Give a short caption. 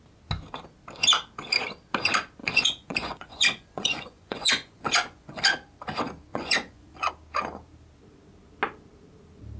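Small metal stove parts, brass and steel fittings, being set down on a wooden workbench: scattered light taps and clicks.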